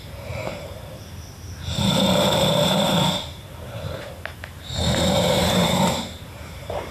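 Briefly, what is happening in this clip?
A sleeping man snoring in a steady rhythm.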